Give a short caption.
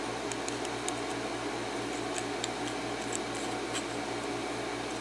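Small metal ticks and clicks of hand tools working at a padlock's retaining clip, mostly faint.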